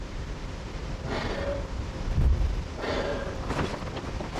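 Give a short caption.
A man inflating a 1969 military air mattress by mouth through its air nozzle.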